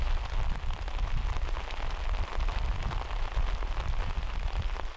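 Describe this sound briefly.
Rain falling steadily.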